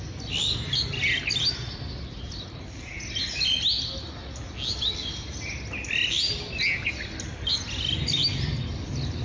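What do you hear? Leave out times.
Small birds chirping: a scattered run of short high chirps and quick rising whistles.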